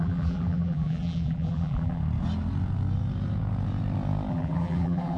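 Small off-road engine idling close by, a steady low drone, with a dirt bike's engine revving faintly out on the motocross track, its pitch rising about three seconds in.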